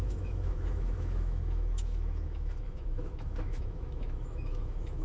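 Peterbilt semi truck's diesel engine running with a steady low rumble as the truck is manoeuvred, with a few light clicks over it.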